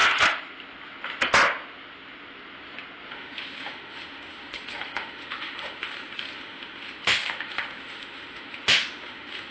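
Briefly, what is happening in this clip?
Plastic packaging crinkling and rustling as a vacuum-packed bag of mussels is handled and cut open.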